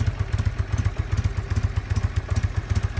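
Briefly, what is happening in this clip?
1997 Harley-Davidson FLSTS Heritage Springer's Evolution V-twin engine idling steadily through its chrome exhaust, with a fast, even, low exhaust pulse.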